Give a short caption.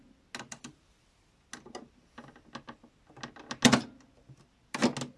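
Plastic clicks, knocks and short rattles as the doors and detergent drawer of Miele W1 toy washing machines are handled: irregular single clicks with several denser bursts of rattling.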